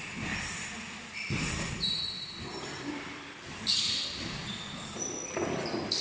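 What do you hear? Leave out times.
Boxing shoes squeaking on the ring canvas during footwork.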